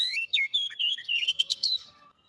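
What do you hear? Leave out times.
Oriental magpie-robin singing.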